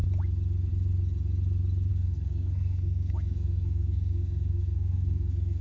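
Car engine idling, heard from inside the cabin: a loud, steady low drone, with a faint short rising chirp about every three seconds.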